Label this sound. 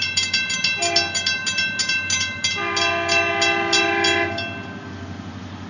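train horn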